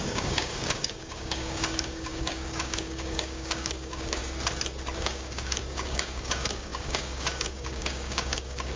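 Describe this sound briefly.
Automatic nylon zipper reverse slider mounting machine running, its mechanism clicking rapidly and continuously.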